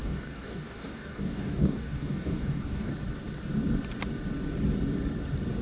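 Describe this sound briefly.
Thunder rumbling.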